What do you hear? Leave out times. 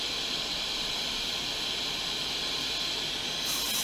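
Six short hissing blasts from a can of compressed air.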